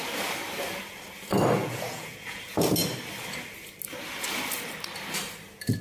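Ceramic bowls and metal spoons clinking and knocking as the bowls are handled and set down: three sharp knocks, the loudest about one and a half seconds in and a quick double knock near the end.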